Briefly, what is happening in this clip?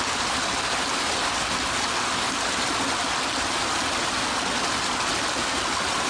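Rushing water of river rapids, a steady, even rush with no breaks.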